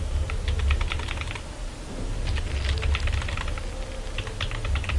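Computer keyboard being typed on in short runs of keystrokes, with brief pauses between the runs.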